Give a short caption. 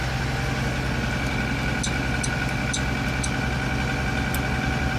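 2020 Blue Bird Vision school bus engine running with its engine cooling fan going, a steady drone and whir.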